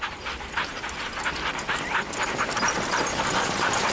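Sled huskies panting: a fast, irregular run of short breaths from the dog team, growing a little louder toward the end.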